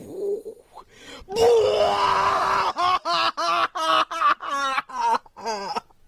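A person's voice making a mock dying cry: one long loud drawn-out cry about one and a half seconds in. It is followed by a rapid run of short vocal sounds, about four a second, each bending up and down in pitch, like laughter.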